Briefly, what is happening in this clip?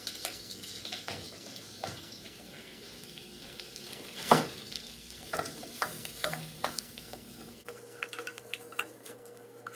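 Butter and flour sizzling in a saucepan as a roux while a wooden spoon stirs and scrapes the pan.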